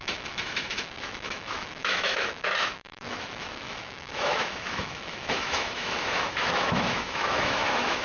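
Scraping and shuffling of a person crawling on hands and knees through a low rock passage: clothing, knees and shoe soles rubbing on the gritty rock floor, with a cluster of louder, sharper scrapes about two seconds in.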